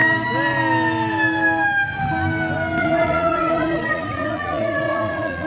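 A siren winding down in one long wail that peaks just under half a second in, then falls slowly and steadily in pitch. A steady lower tone and scattered voices run beneath it.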